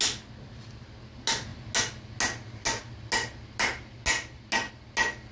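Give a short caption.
Steel hammer striking a wooden wedge to drive it into the top of a new axe handle, hanging the axe head.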